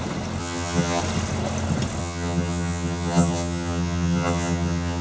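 A boat's engine running steadily with a low, even hum, with wind on the microphone and water noise.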